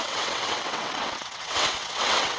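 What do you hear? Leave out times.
Fireworks going off at close range: a continuous hiss and crackle.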